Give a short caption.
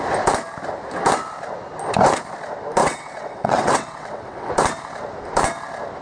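Rapid pistol fire during an IPSC stage.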